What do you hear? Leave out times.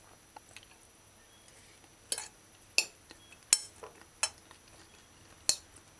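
Cutlery clinking and scraping against a plate of rice as someone eats: about a dozen sharp, irregular clinks with quiet between them.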